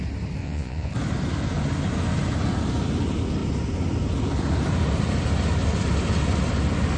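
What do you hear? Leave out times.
Combine harvester running while it cuts wheat.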